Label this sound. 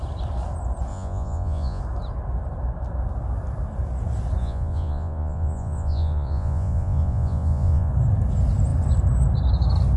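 songbird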